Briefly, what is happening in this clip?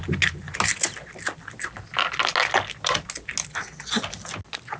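Scattered small clicks and crunches.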